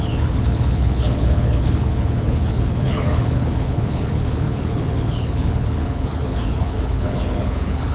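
Outdoor ambience picked up by a NEEWER CM22 wireless microphone in mono mode with no processing, wind muff on: a steady low rumble with scattered short bird chirps every second or so.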